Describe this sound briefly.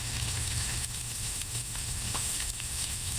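Catfish frying in hot oil in a pan over a wood-burning hobo stove: a steady sizzle with scattered small pops.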